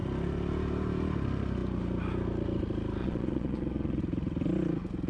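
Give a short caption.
Dirt bike engine running as the bike is ridden along singletrack, its pitch rising and falling with the throttle.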